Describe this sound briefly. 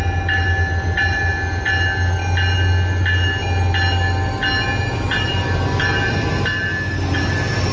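Diesel commuter-rail locomotive passing close by, its engine rumbling low.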